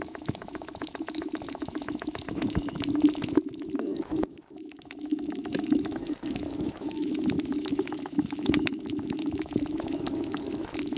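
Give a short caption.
Underwater sound picked up by a camera below the surface over a coral reef: a dense, steady crackle of fine clicks over a low rumble of moving water.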